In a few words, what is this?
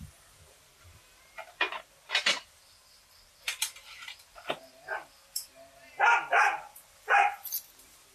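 dog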